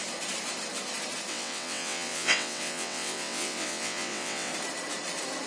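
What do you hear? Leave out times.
Steady hiss from the gas burner and boiling steamer pot.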